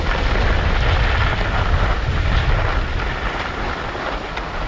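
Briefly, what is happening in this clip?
Wind buffeting the microphone of a camera worn by a skier descending a groomed piste, a steady rumble with the hiss and scrape of skis running over packed snow.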